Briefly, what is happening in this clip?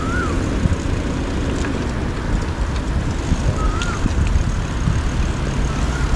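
Outdoor park ambience: a steady low rumble of road traffic.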